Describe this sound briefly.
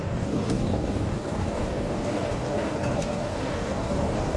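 Electric golf cart in motion: a steady rolling rumble of its tyres and body as it drives along a paved path, with no engine sound.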